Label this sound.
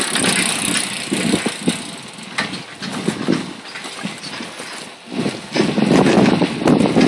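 bicycle ride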